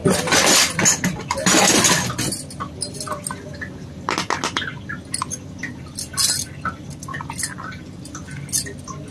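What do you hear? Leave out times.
Miniature stainless-steel toy kitchen utensils (tiny plates, lids and pots) being handled and set down on a wooden table: scattered light metal clinks and taps, with a few longer clattering spells.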